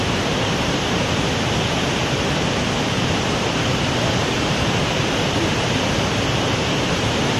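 Muddy floodwater rushing in a torrent over the rocks of a waterfall, a steady unbroken rush of water. The river is in flash flood after a landslide upstream.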